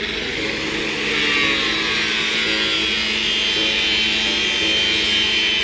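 Electric angle grinder starting up with a short rising whine, then running steadily as its abrasive disc grinds down a coconut-wood sheath blank.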